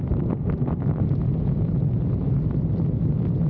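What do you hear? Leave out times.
Motorcycle engine running steadily at road speed under heavy wind noise on the microphone.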